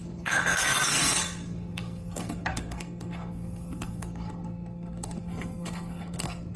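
About a second of dry, rattling hiss as salt is poured out of a container, followed by a few light clicks of kitchen utensils.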